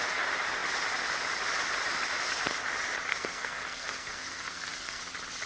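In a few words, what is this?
crowd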